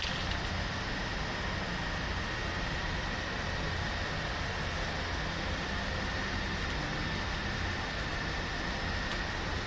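Steady rushing background noise with a thin, constant high whine running through it. A brief flurry of small clicks comes right at the start.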